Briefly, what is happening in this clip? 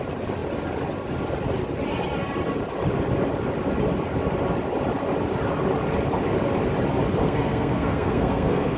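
Metro train noise in an underground station: a steady rumble that grows slowly louder, with brief pitched whines coming and going several times.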